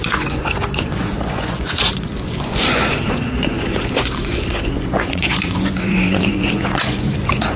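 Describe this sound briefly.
Close-miked eating sounds of a man eating Samyang cream carbonara instant ramen noodles: chewing and drawing noodles into his mouth, with sharp, irregular wet mouth clicks.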